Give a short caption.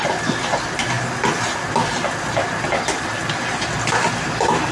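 A spoon scraping and tapping against the inside of a plastic tub and the rim of a stainless pan as thick coconut cream is scooped out.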